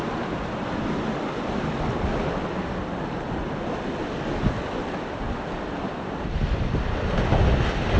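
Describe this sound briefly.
Sea surf breaking and washing over a rocky shore.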